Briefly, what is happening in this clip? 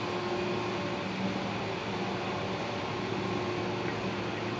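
Steady drone of cable production-line machinery running, with several constant hum tones over an even noise.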